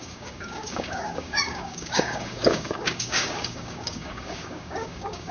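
Labrador retriever puppy whimpering in a few short, high whines, with scattered clicks of claws on a tiled floor.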